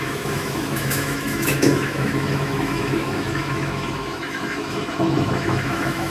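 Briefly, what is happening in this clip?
Water rushing steadily down a bathtub drain as the full tub empties, the drain running freely now that the stopper blocking it has been pulled out.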